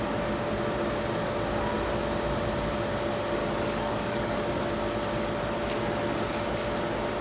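Steady shipyard background noise: an even rushing hiss with a constant mid-pitched machinery hum running through it.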